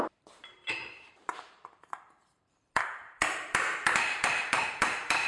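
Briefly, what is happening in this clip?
Hand hammer striking a black-iron shoulder-armour plate, shaping it over a metal stake and on an anvil, each blow ringing metallically. It opens with single, spaced blows.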